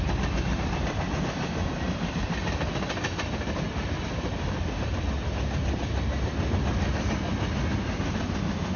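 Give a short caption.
A long freight train's cars rolling past close by: tank cars, coil cars and gondolas rumbling and clattering over the rails.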